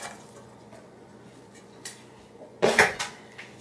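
The last Saskatoon berries patter softly into a stainless steel pot. About three seconds in comes one sharp, ringing clank of metal cookware, from the emptied steel bowl and pot.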